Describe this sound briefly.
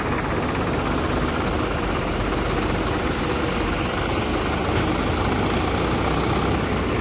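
Farm tractor's diesel engine running steadily while it powers the hydraulic lift of its tipping trailer, raising the loaded bed to dump soil.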